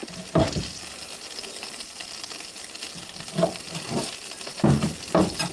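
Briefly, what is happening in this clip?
Cleaver chopping venison tenderloin into chunks on a wooden cutting board: about five sharp chops.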